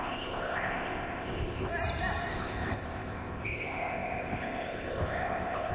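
Volleyballs being set and passed by players, bouncing off hands and the hardwood court, with quick footsteps and players' voices in the background of a gym.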